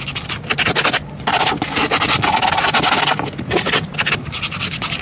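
Plastic-bristled brush cap of an aerosol foam cleaner scrubbing a foam-covered car handbrake lever in rapid back-and-forth strokes, working the cleaner into the grime. The scratching is loudest in the middle.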